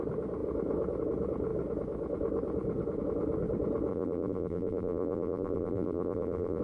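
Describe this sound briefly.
Engine of a motorized outrigger fishing boat running steadily while underway, heard muffled through a phone microphone that is covered to keep it dry.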